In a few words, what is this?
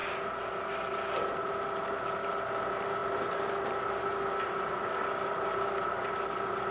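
mechanical hum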